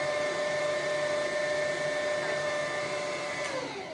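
Electric stand mixer running with its lidded stainless bowl, mixing flour into cookie dough: a steady motor whine that slows, drops in pitch and stops near the end.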